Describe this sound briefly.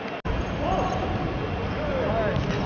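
Outdoor football play: players' and onlookers' shouts over the thuds of the ball being kicked on the artificial pitch.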